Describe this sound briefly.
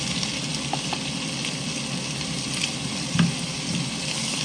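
Vegetables and egg sizzling in oil in a wok.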